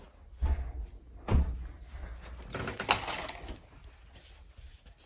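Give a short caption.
Crisp fried wafers and newspaper rustling and crinkling in irregular spurts as they are handled and set down, with a few sharp knocks.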